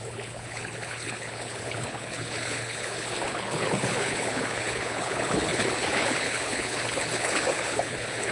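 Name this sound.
sea waves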